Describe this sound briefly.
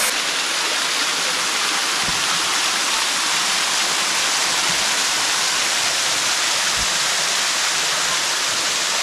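Small waterfall spilling over sandstone ledges into a pool.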